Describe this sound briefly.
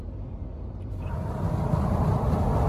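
Road rumble inside a vehicle cabin at highway speed.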